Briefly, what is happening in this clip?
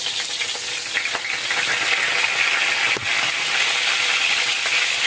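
Chicken leg quarters sizzling in hot oil in a frying pan, really loud, with a few light clicks as the pieces are turned with tongs. The chicken was steamed first and is being fried to crisp the skin.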